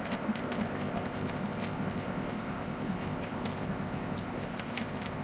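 Small, irregular crackles and rustles of dry woven timothy hay as guinea pigs move against and in an Oxbow Timothy hay tunnel, over a steady low hum.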